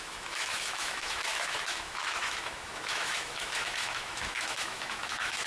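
Old newspaper crinkling and rustling in irregular bursts as small glasses are unwrapped from it by hand.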